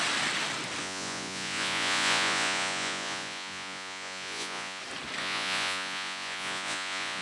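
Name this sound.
boat wake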